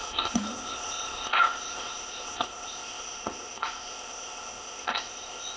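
Cork stopper being worked out of a glass bourbon bottle with a short squeak, then a sharp pop as it comes free about one and a half seconds in. Light clicks and knocks follow as the bottle and a tasting glass are handled on the wooden bar for the pour, over a steady high-pitched chirping.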